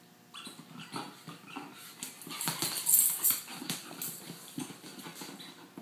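An Akita chewing and gnawing a rolled-up paper tube: irregular crinkling, tearing and scraping of paper with clicks of teeth, busiest and loudest a little past the middle.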